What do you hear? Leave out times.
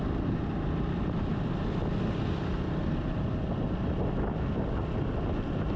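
Wind buffeting the microphone over a running vehicle engine, a steady loud rush with a low hum, as from riding along in the open.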